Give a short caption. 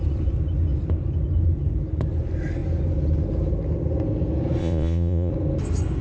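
Road traffic heard from inside a moving vehicle: a steady low engine and road rumble, with car horns honking.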